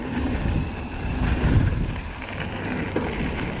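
Mountain bike rolling at speed down a dirt trail and onto a gravel road: rumble of the tyres over the ground, with wind buffeting the microphone.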